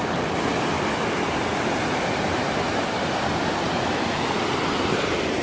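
Steady rush of a river tumbling over boulders and rock ledges in a gorge below.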